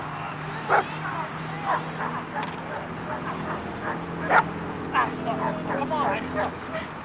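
A dog barking in sharp, repeated barks about once a second, loudest near the start and just before four and a half seconds in, with higher yelps and whines in between. It is worked up, barking at a decoy in a padded bite suit during protection training.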